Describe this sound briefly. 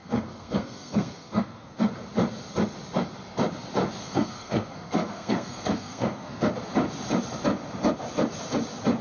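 LNER B12 4-6-0 steam locomotive no 8572 pulling away with a train.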